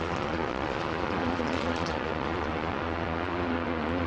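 Steady sizzling as thickened milk is poured from a steel pot onto hot, dry grated carrots in a wok.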